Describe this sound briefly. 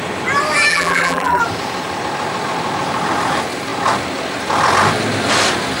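An AEC six-wheel lorry's diesel engine running as it drives slowly past, with several short sharp hisses along the way, over people talking.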